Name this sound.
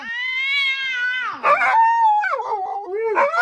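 cat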